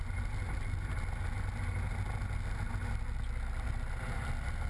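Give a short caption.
Vehicle engine running steadily while riding a rough, wet dirt track, with wind and tyre noise on a camera mounted beside the knobby front tyre.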